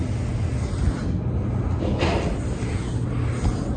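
Steady low room hum with a brief rubbing rustle about two seconds in, from a hand handling the phone that is recording.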